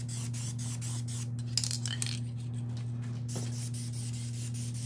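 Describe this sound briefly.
Aerosol spray can of finish hissing in short and longer bursts, with rubbing and handling noises between them.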